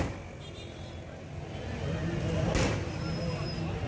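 Firecrackers going off: two sharp bangs, one just after the start and a louder one near three seconds in, over a low engine hum and crowd noise.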